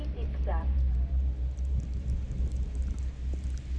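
Wind buffeting an action camera's microphone: a steady low rumble. A short snatch of a voice comes in under a second in.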